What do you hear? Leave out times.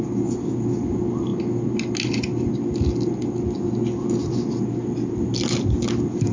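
Plastic Lego bricks being handled and pressed together: scattered sharp clicks and snaps.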